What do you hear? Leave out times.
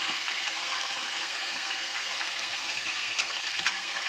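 Meat pieces deep-frying in a pot of hot oil.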